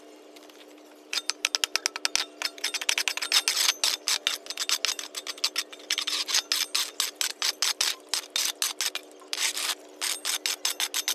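Brisk, rapid scratchy strokes of a long-handled plastic broom sweeping and a shovel scraping over dirt and concrete. They start about a second in, pause briefly twice, and stop near the end. A faint steady hum sits underneath.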